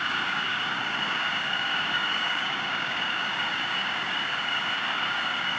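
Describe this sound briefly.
F-16 Fighting Falcon's jet engine idling on the ground, kept running for hot-pit refueling: a loud, steady whine with two high tones over a continuous rush of engine noise.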